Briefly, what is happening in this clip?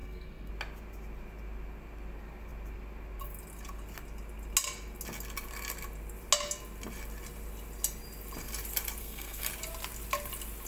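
Fish crackers deep-frying in hot oil.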